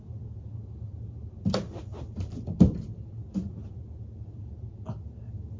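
Short knocks and thumps of a person's hands and body against a wall and the floor while going down into a backbend, several in quick succession about two seconds in, the loudest about three seconds in, and one lighter click near the end.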